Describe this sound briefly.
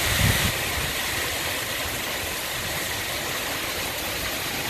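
Severe wind storm with heavy rain: a steady rushing hiss of wind-driven rain.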